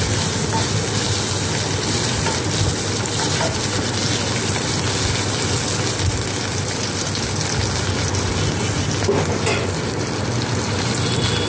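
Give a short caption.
Chopped ginger, garlic and green chillies sizzling steadily in hot rice bran oil in a stainless steel kadai while being stirred with a wooden spatula, with two brief knocks in the latter part.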